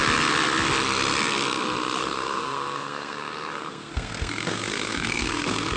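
An engine drone whose pitch slides slowly down and then back up, with soft low thumps in the second half.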